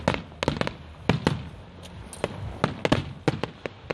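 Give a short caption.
Aerial fireworks shells bursting.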